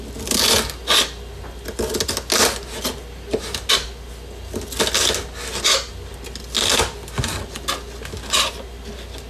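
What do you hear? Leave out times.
Kitchen knife slicing green peppers into thin strips on a plastic cutting board.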